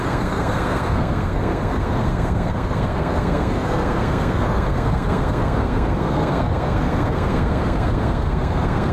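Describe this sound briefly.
Road noise inside a moving car: tyres hissing on wet asphalt over the low rumble of the car, growing steadily louder.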